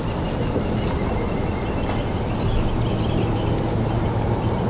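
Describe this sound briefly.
Steady outdoor background of a boat sitting on open lake water, a wash of noise with a low hum.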